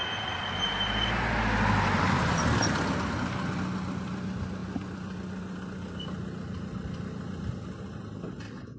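Mercedes-Benz W123 200D with an OM601 four-cylinder diesel, driving past and away at steady speed. Its engine and tyre noise swell to their loudest about one and a half to two and a half seconds in, then fade slowly as the car draws off.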